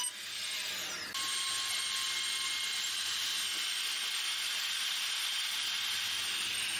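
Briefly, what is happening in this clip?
Hand-held electric rotary tool carving wood. A high motor whine comes first.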